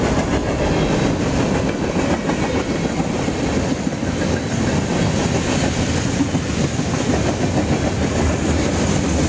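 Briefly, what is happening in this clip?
Freight train cars rolling steadily past on the rails: a loud, continuous noise of steel wheels on track.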